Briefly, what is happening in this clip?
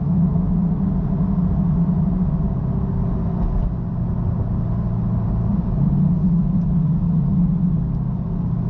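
Chevrolet Corvette C8 Stingray's 6.2-litre V8 running through a Corsa Xtreme exhaust while being driven: a steady exhaust drone whose pitch drops and climbs with the revs and gear changes.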